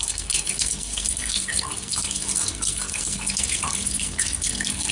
Gießen, Deutschland - Regenrinne Floristenzelt
Early evening, a rainy day. Next to the florist's tent, water trickles from a drain. Recorded with a zoomH4N
Giessen, Germany